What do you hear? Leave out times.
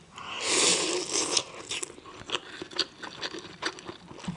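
Close-miked slurping of instant ramen noodles: several long, hissy slurps, with wet chewing and small mouth clicks between them.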